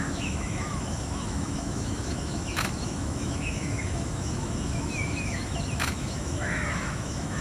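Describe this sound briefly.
Outdoor wildlife ambience: a steady, high-pitched drone of insects with scattered short bird calls. A handful of sharp clicks stand out through it.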